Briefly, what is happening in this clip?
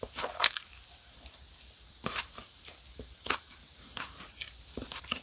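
Eating a lettuce-filled club sandwich of soft bread and crisp lettuce.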